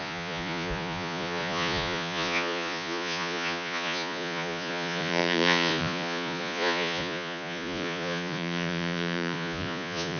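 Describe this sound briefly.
Shallow river water flowing: a steady rushing hiss, with a low steady hum underneath.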